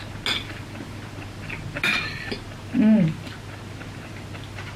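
Metal cutlery striking ceramic plates while eating: a sharp click about half a second in and a louder, briefly ringing clink about two seconds in, with faint scraping ticks between. Just after three seconds comes a short hummed "mm" of someone eating.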